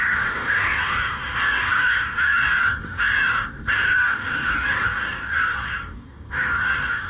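Crows cawing continuously, many harsh caws overlapping, with a few brief pauses.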